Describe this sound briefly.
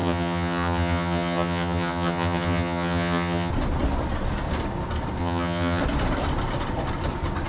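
Cabin noise inside a Yamaman Yukarigaoka Line car, a rubber-tyred people mover, running between stations: a steady rumble and hiss with a faint, even whine.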